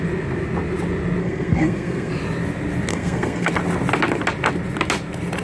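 Cardboard doughnut boxes being handled: a run of sharp taps and clicks of cardboard from about two and a half seconds in, over a steady low hum.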